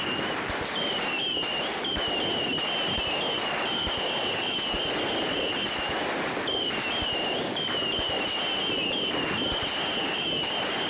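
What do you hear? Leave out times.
Fireworks and firecrackers crackling loudly and without a break, a dense run of sharp pops.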